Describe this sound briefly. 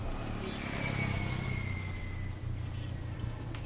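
A motor vehicle passing by.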